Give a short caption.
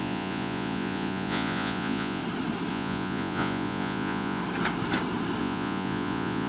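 JCB 3DX backhoe loader's diesel engine running steadily under load as the backhoe arm digs wet earth.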